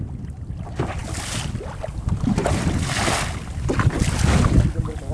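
Sea waves splashing and washing against the side of a small boat, in three hissing surges, over a steady rumble of wind on the microphone.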